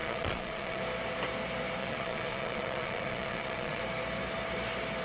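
Steady fan hum with a faint steady whine from a Ninja Foodi XL Grill's air-fry fan running while preheated. A single sharp click about half a second in.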